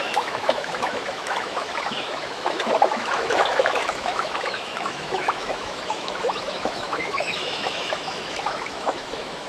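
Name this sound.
lapping water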